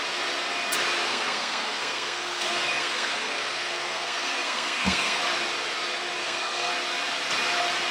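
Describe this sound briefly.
Hoover Runabout Supreme Triple Filtration upright vacuum cleaner running steadily as it is pushed over carpet, a steady rushing hum with a faint motor whine.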